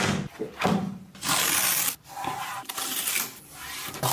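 Hands handling watercolour paper taped to a drawing board: a couple of light knocks in the first second, then several scratchy rubbing noises, the longest about one and a half seconds in.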